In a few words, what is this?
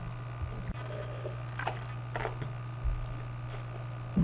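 glass jar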